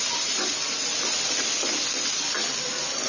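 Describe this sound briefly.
Seasoned boiled rice with peanuts sizzling in a metal kadai as a wooden spatula stirs it, with scattered clicks and knocks of the spatula against the pan in the first part.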